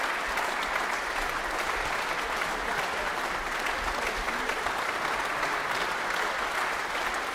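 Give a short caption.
Concert audience applauding steadily, a dense sustained clapping.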